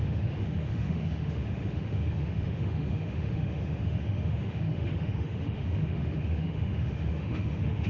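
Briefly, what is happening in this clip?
Steady low rumble with a hiss above it, the running noise of a vehicle heard from inside its cabin, with a few faint ticks.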